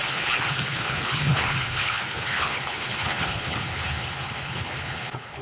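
Onions and tomatoes sizzling in hot oil in a steel wok as they are stirred with a silicone spatula. The sizzle drops off near the end.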